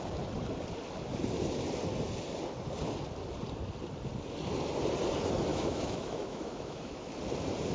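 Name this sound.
waves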